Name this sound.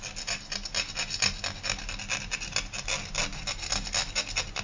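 needle file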